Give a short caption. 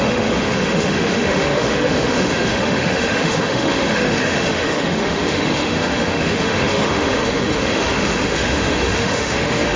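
Freight train cars rolling steadily past at a level crossing, wheels clacking over the rail joints under a continuous rumble. The crossing's mechanical bell keeps ringing.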